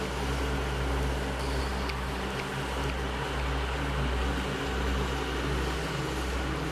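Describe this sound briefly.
FPV quadcopter's electric motors and propellers running steadily in flight, picked up by the camera mounted on the craft: an even hum with several held tones over a low rumble.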